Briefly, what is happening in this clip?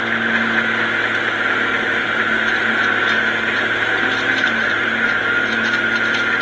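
Diesel engine of a tracked New Holland TM130 trail-grooming tractor running steadily under load, with a constant high whine over the engine note.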